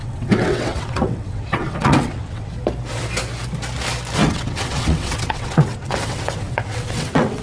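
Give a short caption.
Chopsticks clicking and scraping against a metal wok while stir-frying sliced fish cake, over a steady low hum.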